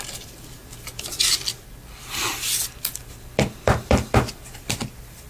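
Soft rustling of a plastic card sleeve, then four quick, sharp knocks of hard plastic card holders against the tabletop shortly past the middle, and one lighter knock near the end.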